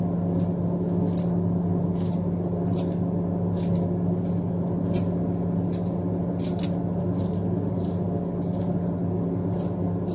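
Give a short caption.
Kitchen scissors snipping fresh parsley into a bowl.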